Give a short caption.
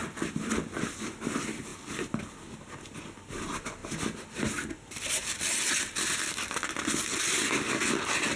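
Paper packing stuffing crinkling and rustling as it is pulled out of a leather boot and handled.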